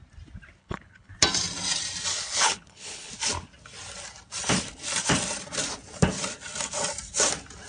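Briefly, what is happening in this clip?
Camera handling noise.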